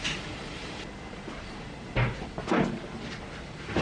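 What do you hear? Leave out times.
Laundry being hung out to dry. There are a couple of sharp knocks.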